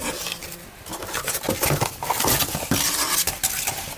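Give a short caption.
Scissors cutting through a cardboard box: a series of sharp, irregular snips and crunches, coming in clusters with short pauses between.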